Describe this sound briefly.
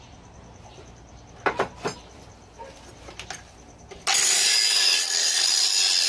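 A few scattered knocks and clicks.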